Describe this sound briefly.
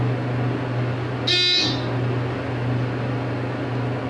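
ThyssenKrupp elevator car running.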